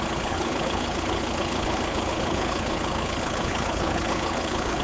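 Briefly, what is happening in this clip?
A car engine idling steadily.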